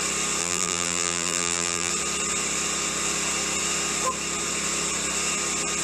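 Small kayak motor running steadily at its lowest, slowest throttle setting, set by a twist-grip throttle. One short click about four seconds in.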